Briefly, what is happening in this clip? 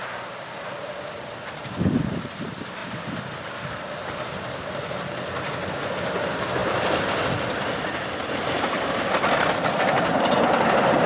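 Miniature-gauge steam locomotive, Whillan Beck, drawing its coaches past.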